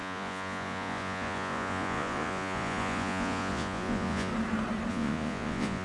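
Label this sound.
traffic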